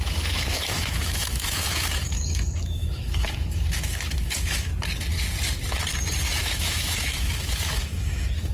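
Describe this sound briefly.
Dry leaf litter rustling and crackling as hands and a stick work through it, with scattered small crackles over a steady low rumble.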